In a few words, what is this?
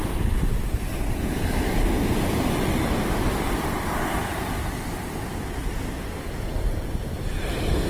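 ocean waves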